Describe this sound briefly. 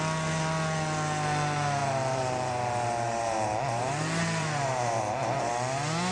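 A chainsaw used for cutting the ice runs continuously.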